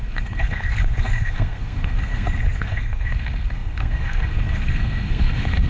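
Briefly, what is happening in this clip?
Mountain bike, a Santa Cruz Tallboy LTC, descending dirt singletrack at speed: a constant rumble of tyres and wind buffeting the helmet-mounted camera, with scattered clicks and rattles from the bike over roots and bumps and a few harder jolts.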